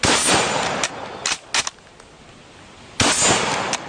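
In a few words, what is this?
rifle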